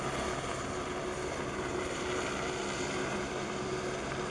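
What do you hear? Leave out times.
Helibras AS350 Esquilo helicopter hovering, its rotor and single turbine engine running steadily and loudly, with an even hum.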